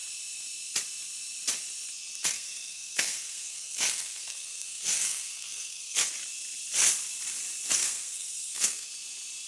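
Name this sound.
knocking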